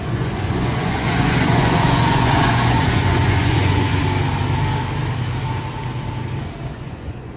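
A motor vehicle going past: a low engine hum and road noise that swell from about a second in, hold for a few seconds, then fade away.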